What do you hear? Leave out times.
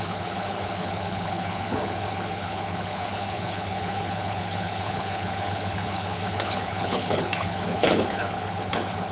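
Curry simmering in a metal pan over a steady hum.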